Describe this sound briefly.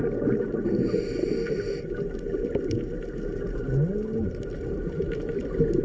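Underwater sound of a scuba diver breathing through a regulator.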